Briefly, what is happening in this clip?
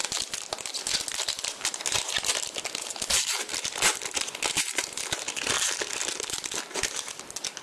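Foil wrapper of a Panini Prizm trading-card pack being torn open and crumpled, with the cards inside shuffled.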